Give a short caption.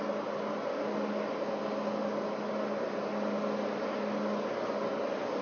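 Steady machinery drone of a car ferry's engines and ventilation heard on deck: an even hum with a couple of held tones over a constant rushing noise.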